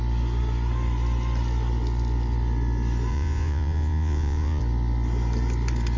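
A steady low mechanical drone, like an engine running, with faint steady high tones over it.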